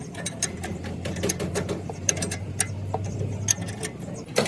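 Metal clicks and clinks from hand-tool work on a diesel generator engine, irregular and sharp, with the loudest pair close together near the end, over a low steady hum.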